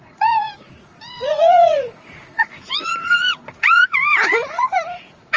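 A child's high-pitched voice making wordless squeals and play noises for toy characters: a string of short calls, about eight, that swoop up and down in pitch.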